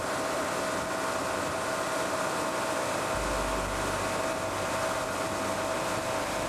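Motorboat engine running steadily under way, a constant drone with a high whine, mixed with the rush of the wake and wind. A low wind rumble on the microphone comes in about halfway through.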